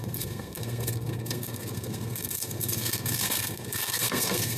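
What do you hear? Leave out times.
Aluminium foil crinkling and rustling as hands press and smooth it over a cardboard template.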